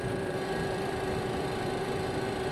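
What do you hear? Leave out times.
Steady hum and hiss inside an MD-80 cockpit while taxiing, from the idling engines and the ventilation airflow, with a constant mid-pitched tone running through it.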